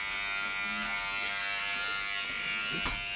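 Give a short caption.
Corded electric hair clippers buzzing steadily as they cut through long hair.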